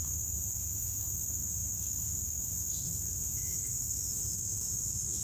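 A steady, high-pitched chorus of crickets over a low outdoor rumble.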